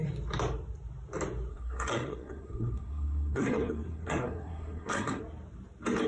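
Metal desk clamp of an overhead phone and microphone bracket arm being screwed tight onto a table edge, the arm and clamp knocking and clicking about once a second as it is turned and handled.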